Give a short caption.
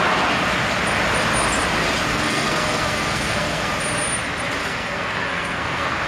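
Road traffic on a busy main road: a steady wash of engine and tyre noise that swells several times as vehicles pass.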